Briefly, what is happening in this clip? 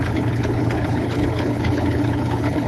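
Tractor engine running steadily under load while pulling a potato digger, with a constant clatter and rattle from the digger working through the soil.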